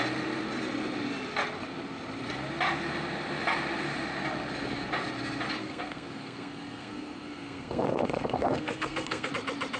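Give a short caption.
Claas Scorpion telehandler's diesel engine running, its revs rising and falling as it works.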